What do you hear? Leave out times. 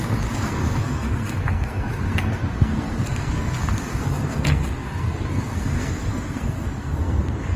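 A cat eating wet food off a plastic plate, with small scattered clicks of chewing and lip-smacking, over a steady low outdoor rumble.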